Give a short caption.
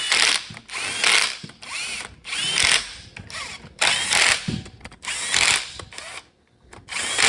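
Cordless electric ratchet driving bolts into the aluminium case of a Mitsubishi W4A33 automatic transmission.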